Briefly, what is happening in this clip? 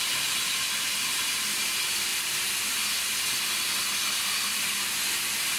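A 250 single-phase floor grinder running steadily with its grinding head on concrete, giving an even, unbroken hissing noise that is strongest in the upper range.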